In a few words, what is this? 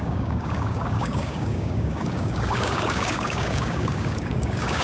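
sea waves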